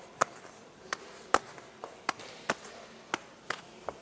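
Boxing glove punches and blocks landing on hands and forearms in a quick exchange of blows: about nine sharp smacks, unevenly spaced, roughly two a second.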